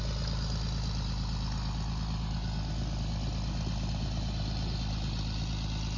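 1954 Chevrolet pickup's engine idling steadily, at an even speed with no revving.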